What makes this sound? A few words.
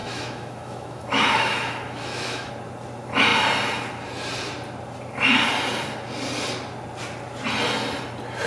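breathing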